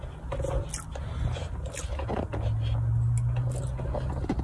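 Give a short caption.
Close-up chewing of a mouthful of pepperoni pizza with the mouth closed, with small crunches and clicks as it is chewed.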